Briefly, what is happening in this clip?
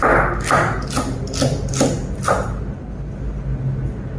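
Kitchen knife chopping a light-green vegetable on a wooden cutting board.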